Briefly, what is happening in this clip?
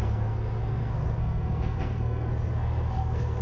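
KiHa 20-series diesel railcar running on jointed track.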